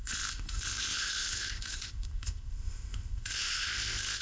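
Stampin' Up! Snail adhesive tape runner laying adhesive onto a strip of patterned paper, its mechanism running in two strokes about two seconds apart, with a few short clicks between them.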